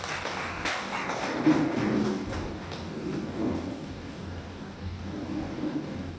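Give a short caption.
A small group clapping their hands.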